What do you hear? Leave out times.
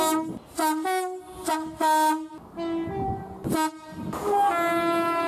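Passenger train horns sounding again and again.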